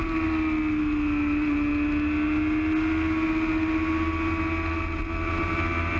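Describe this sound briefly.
Onboard sound of a racing motorcycle ridden hard on track. The engine's note stays loud and steady, rising and falling with the throttle.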